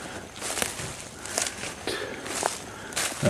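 Footsteps through dry fallen leaves and forest undergrowth, a string of soft irregular rustles and crunches.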